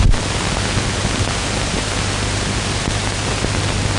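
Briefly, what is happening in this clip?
Steady hiss with a low electrical hum: the noise floor of a silent film's empty sound track.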